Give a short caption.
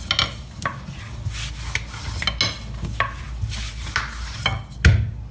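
Thin wooden rolling pin (oklava) rolling a sheet of yufka dough on a floured granite counter.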